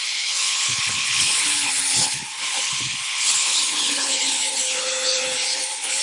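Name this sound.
angle grinder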